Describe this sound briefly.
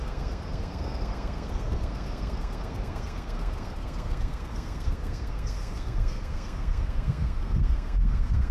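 Outdoor ambience with a steady low rumble and small birds chirping.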